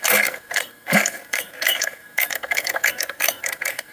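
Pull-starter of a Losi 5IVE-T's small two-stroke petrol engine being yanked over and over: rattling clicks from the recoil starter, with a dull thump on each of the first two pulls. The engine does not fire.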